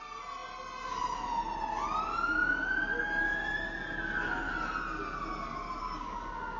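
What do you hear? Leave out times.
A siren wailing in slow sweeps.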